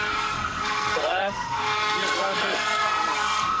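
Fire engine siren wailing as the truck passes close by. Its pitch falls slowly over about three seconds and then starts to rise again. A steady blaring horn tone sounds during the first two seconds, and a faster wavering tone runs through the middle.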